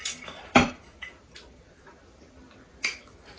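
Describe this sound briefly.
Close-up drinking and eating sounds: scattered soft clicks and gulps.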